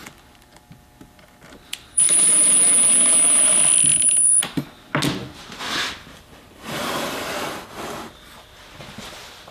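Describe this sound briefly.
Milwaukee Fuel impact driver driving screws through the saw fence into a plywood sacrificial fence.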